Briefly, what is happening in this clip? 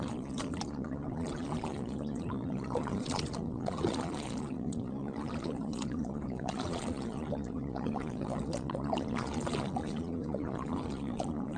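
Kayak paddle strokes: the blades dipping and splashing, with water dripping and trickling off them in small irregular splashes. A steady low hum runs underneath.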